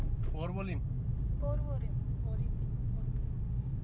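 Steady low rumble of engine and tyre noise inside the cabin of a Tata Tiago driving along a wet road.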